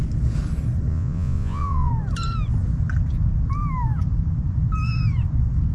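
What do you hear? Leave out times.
Young kittens, about 25 days old, mewing.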